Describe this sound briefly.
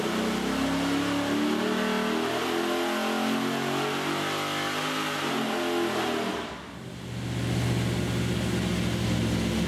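GM LT1 V8 running under load on an engine dyno through open long-tube headers.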